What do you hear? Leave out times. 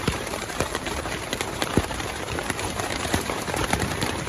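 Heavy rain falling on a tent and its rain tarp, heard from inside: a steady hiss of rain with many small drop ticks.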